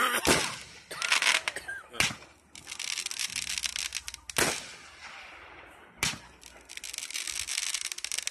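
Aerial fireworks: about four sharp bangs of shells bursting, a second or two apart, with long stretches of crackling between them.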